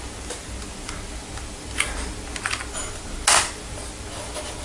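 A few sparse computer keyboard keystrokes, the loudest about three and a half seconds in, over a low steady hum.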